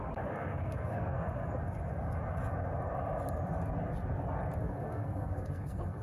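A steady, distant engine drone.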